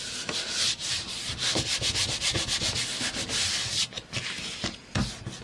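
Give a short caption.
Paper and cardstock being handled on a cutting mat: light taps and rustles.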